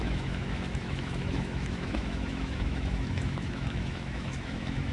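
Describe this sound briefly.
Steady rain falling, with a low rumble underneath.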